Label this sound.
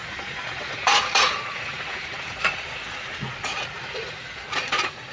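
spatula and pan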